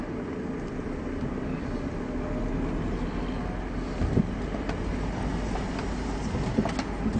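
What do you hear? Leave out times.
Vehicle engine and road noise heard from inside a moving vehicle on a rough road.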